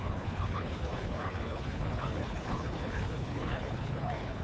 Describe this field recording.
A group of school children in the park, traffic sound, Zoom H4n + Rode NT4